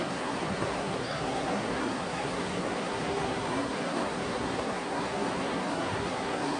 玉門關, 種瓜坑, Puli Township - Stream sound
Stream sound
Zoom H2n MS+XY
Nantou County, Taiwan, 26 March 2016